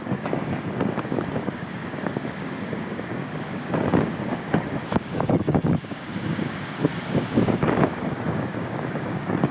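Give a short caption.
Wind buffeting the microphone in uneven gusts over the wash of breaking ocean surf.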